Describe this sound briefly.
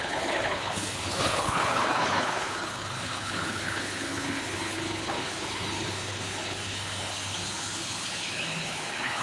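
CNC metal spinning lathe running: a steady machine hum under the hissing scrape of the forming roller working the spinning metal cone.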